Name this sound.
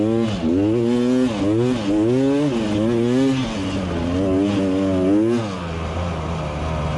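motorcycle engine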